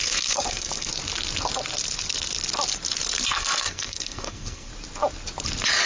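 Water pouring and splashing from a waterskin, with a few short sounds of someone drinking from cupped hands.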